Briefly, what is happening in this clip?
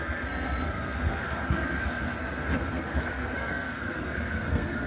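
Low-floor electric tram passing close by at low speed: a steady low rumble of wheels on the rails, a few scattered knocks, and a constant high hum.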